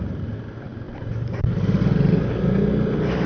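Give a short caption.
Single-cylinder engine of a Yamaha NMAX scooter running while riding along, with road rumble.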